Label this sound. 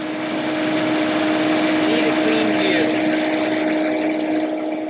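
engine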